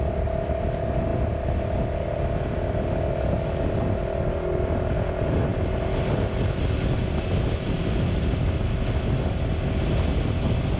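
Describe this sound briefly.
Steady vehicle running noise.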